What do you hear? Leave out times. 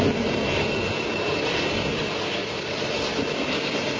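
Steady drone of a freight train's diesel locomotives, several of them coupled together, hauling a long train along a curving mountain track.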